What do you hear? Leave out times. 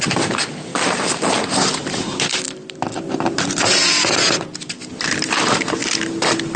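Cordless drill with a hex driver socket driving hex-head washer screws through the bottom of tarp-covered carport side panels, in about seven short runs of motor whine that rise and fall in pitch. Clicks and knocks from handling the drill and screws come between the runs.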